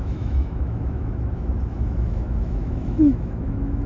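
Low, steady rumble of distant engines.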